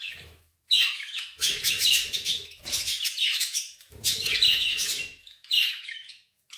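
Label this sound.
budgerigar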